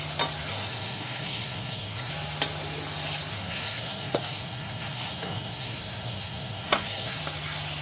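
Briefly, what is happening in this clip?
Chicken pieces sizzling steadily in hot oil in a nonstick wok, with soy sauce and vinegar in the pan, while a wooden spatula stirs and turns them, giving a few light knocks and scrapes.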